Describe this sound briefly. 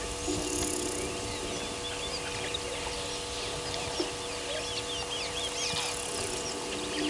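Wild birds chirping and calling, many short notes throughout, over a low steady hum that swells and fades.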